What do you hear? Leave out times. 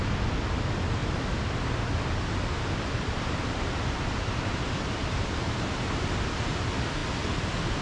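Steady rush of ocean surf breaking and washing up the beach.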